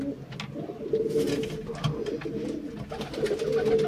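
Domestic pigeons cooing continuously, the coos overlapping, with a few faint clicks.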